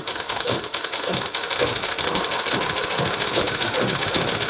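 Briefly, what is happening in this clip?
Sewing machine stitching a seam at a steady, fast rate, the needle strokes running together in a rapid, even clatter.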